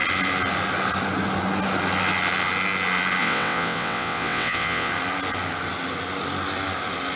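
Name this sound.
string trimmer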